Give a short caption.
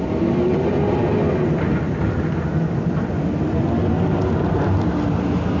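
Car cabin noise: a steady low engine and road rumble, with a faint whine that slowly rises and falls.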